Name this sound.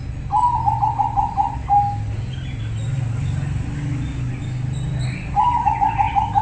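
zebra dove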